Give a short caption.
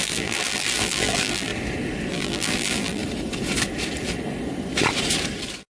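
Dogs digging in snow: paws scraping and crunching through snow and frozen ground in a steady crackly run.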